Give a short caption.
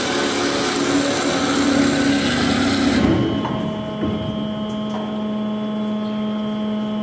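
CNC band saw working an automatic mitre-cut cycle: a steady electric and hydraulic hum.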